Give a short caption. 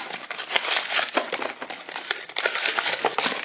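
Plastic shrink wrap being torn off a sealed box of trading cards and the cellophane-wrapped packs handled: continuous crinkling and crackling of plastic film with many sharp crackles.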